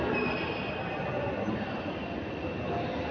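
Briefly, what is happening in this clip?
Steady rumble of a train running on rails.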